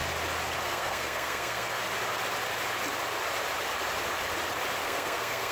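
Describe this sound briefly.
Fast, rippling river current making a steady rushing sound.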